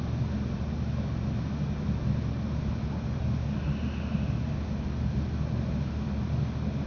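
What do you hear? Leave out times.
Night-time marsh ambience.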